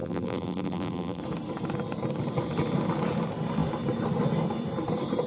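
Dryer vent being cleared of a lint clog: a steady rushing noise with rapid rattling as the spinning flexible cleaning rod slaps about in the rooftop vent and lint blows out.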